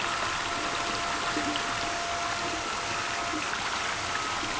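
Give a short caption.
Water churning and splashing as a crowd of farmed freshwater eels thrashes around a lump of paste feed in a tank, with small splashes throughout. Under it runs steady flowing water and a steady high whine.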